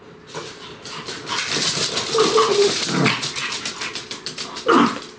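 Pomeranian dogs at play: a busy stretch of scrabbling and scuffling on a laminate floor, then a single bark about four and a half seconds in.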